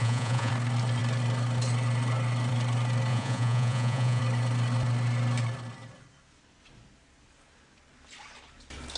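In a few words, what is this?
machine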